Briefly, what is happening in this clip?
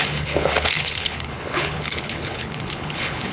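A hand rummaging in a fabric dog bed and gathering loose clecos: soft fabric rustling with scattered light clicks of the small metal fasteners knocking together.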